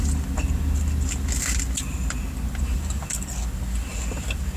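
A fork clicking and scraping against a plastic takeout container of salad, a dozen or so scattered clicks, over a steady low rumble in a car cabin.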